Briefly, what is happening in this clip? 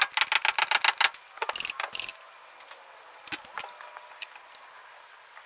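Valve springs being fitted to an aluminium LS cylinder head with a hand lever-type valve spring compressor: metal clicks and clinks of the tool, springs, retainers and keepers.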